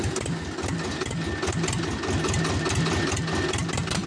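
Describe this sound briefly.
Engine chugging steadily with a fast, even rattling beat, as of a small tractor running.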